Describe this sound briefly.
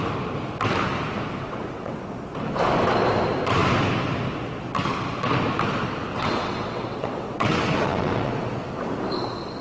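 Basketball bouncing on a hardwood gym floor, irregular dribbles with a ringing echo of a large hall after each bounce.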